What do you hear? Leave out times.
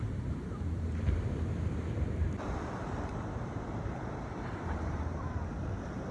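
Ocean surf breaking and washing up the shore in a continuous rushing wash.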